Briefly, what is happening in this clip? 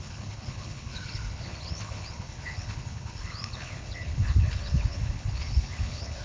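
Outdoor rural ambience: small birds chirping off and on over a steady low rumble, with a few sharp clicks.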